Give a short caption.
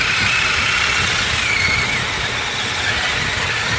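Electric motor and gears of a radio-controlled scale rock crawler whining as it drives, heard from on board the truck.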